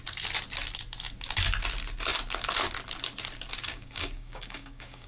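Foil wrapper of a 2021 Panini Elite Extra Edition baseball card pack crinkling and tearing as it is opened by hand. The crackling is busiest near the middle.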